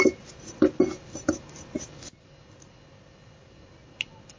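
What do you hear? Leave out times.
Steel spoon clinking and scraping against a ceramic bowl while stirring a face pack of rice powder, gram flour, honey and milk.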